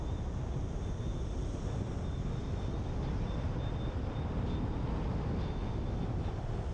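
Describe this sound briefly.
A car driving steadily, with a constant low rumble of road and tyre noise and wind buffeting the microphone.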